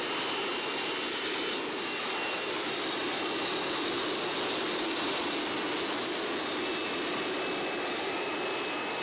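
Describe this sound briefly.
Jet suit's small turbine engines running with the pilot standing on the ground.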